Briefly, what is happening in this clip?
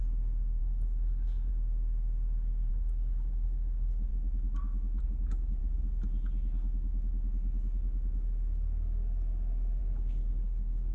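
Steady, loud 40 Hz test tone played through a 12-inch Harman car subwoofer driven by a 4-channel amplifier, a deep constant hum. A few light clicks come from a screwdriver turning the amplifier's low-pass filter knob.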